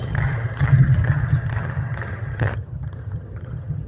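Table tennis rally: sharp clicks of the celluloid-type ball off bats and table, with low thumps of the players' feet on the court floor. The rally ends about two and a half seconds in, leaving a quiet hall.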